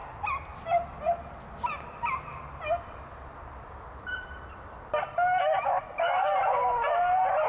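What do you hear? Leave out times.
Pack of beagles baying on a cottontail rabbit's trail. A few scattered bawls come first.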